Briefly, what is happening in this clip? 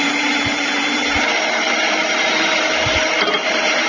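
Electric hand mixer running steadily, its beaters whipping egg whites to foam in an enamel pot.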